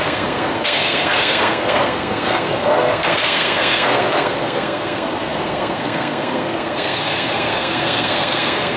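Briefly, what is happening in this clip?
Sawmill band headrig and log carriage running.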